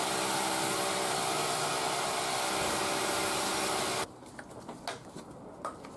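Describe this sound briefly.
A hand file rasps in quick repeated strokes.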